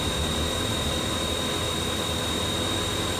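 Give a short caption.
Haas VF-8 vertical machining center's spindle running steadily at 5,000 RPM with a high, steady whine and a few scattered light ticks.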